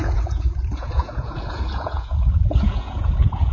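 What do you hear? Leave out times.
Wooden canoe being paddled on a pond: the paddle dips and splashes and the water washes around the hull, over an uneven low rumble.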